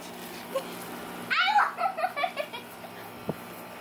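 A person laughing: a high cry that slides down in pitch about one and a half seconds in, then a run of short laughing notes.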